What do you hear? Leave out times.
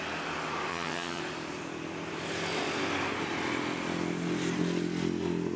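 Jet airliner engines during landings.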